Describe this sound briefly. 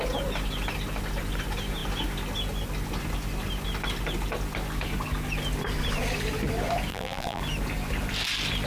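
Domestic hens clucking and calling now and then.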